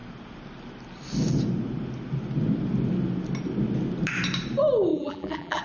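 Steady rain with a long roll of thunder that swells about a second in and keeps rumbling. Near the end there is a sharp click, then two short falling groans from a woman reacting to the burn of very spicy noodles.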